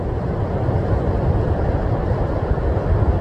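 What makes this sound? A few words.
river rapids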